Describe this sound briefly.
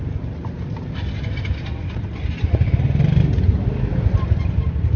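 Motorbike traffic running past.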